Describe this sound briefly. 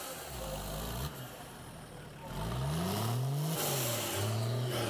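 A 1964 Unimog's turbo diesel engine working hard on a steep muddy climb.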